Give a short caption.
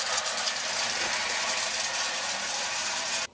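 Marx clockwork toy locomotive running on tinplate track: the wound spring motor's gears whir steadily and the wheels rattle along the rails.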